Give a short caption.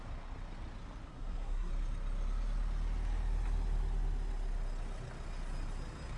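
Street traffic with a large vehicle passing close by.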